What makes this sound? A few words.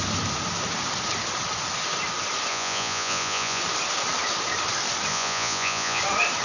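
rain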